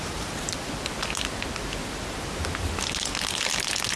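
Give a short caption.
A few scattered light clicks and scrapes of a wooden stick on a plastic sheet.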